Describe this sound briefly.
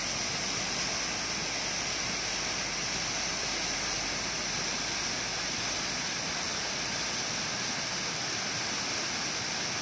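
Small waterfall cascading down rock ledges, a steady rush and splash of falling water.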